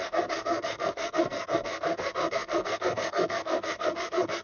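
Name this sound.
hand saw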